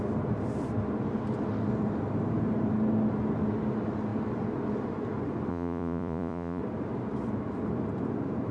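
2013 Volkswagen Golf GTI's 2.0-litre turbocharged four-cylinder engine running at a steady cruise, heard inside the cabin, mixed with tyre and road noise from a wet road. The engine note swells a little about two and a half seconds in, then settles.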